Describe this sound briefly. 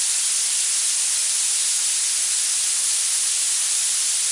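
Violet noise: a steady, unchanging hiss whose loudness rises toward the highest frequencies, so it sounds thin and sharp, with almost no low end.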